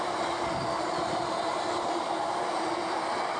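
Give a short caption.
Diesel-hauled freight train passing.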